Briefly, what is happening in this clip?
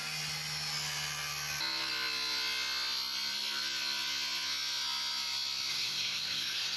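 Electric angle grinder with a cutting disc running loud and steady as it cuts a rectangular opening through the sheet-steel lid of a control-panel enclosure, its motor pitch shifting a couple of times under load.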